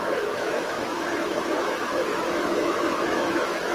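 Fish curry boiling in a steel pot on a gas stove at high flame: a faint, steady hiss.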